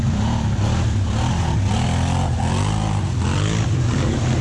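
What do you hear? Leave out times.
ATV engine running as it is ridden through deep mud, the pitch climbing and dropping several times as the throttle is opened and eased off.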